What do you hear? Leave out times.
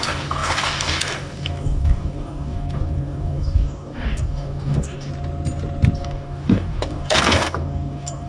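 Fishing from a small aluminium jon boat: a steady low hum runs under everything, with two longer rushing hisses and scattered clicks and knocks of rod, reel and boat.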